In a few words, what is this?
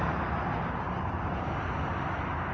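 car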